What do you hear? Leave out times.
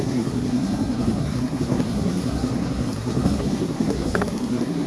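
City bus engine droning steadily under load, heard from inside the cabin, with a few brief knocks and rattles of the body. The rider calls the bus worn out, 'screaming' and in need of care.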